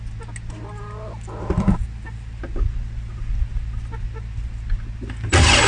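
A few faint hen clucks, then near the end a cordless drill whirring loudly in two short runs, its pitch wavering under load as it drives a metal screw hook into the wooden underside of the coop.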